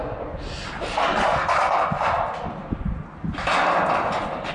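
Rustling and scraping handling noise from corrugated metal roofing panels and a roll of adhesive sealant tape being handled, in several short bursts: one at the start, a cluster about a second in, and another about three and a half seconds in.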